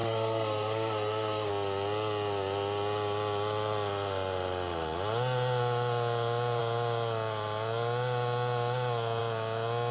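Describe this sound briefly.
Two-stroke chainsaw running at full throttle while cutting through a log, its engine note sagging under load and recovering several times. Near the two-thirds mark the revs drop and climb again.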